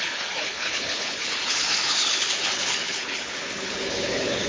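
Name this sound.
jet turbine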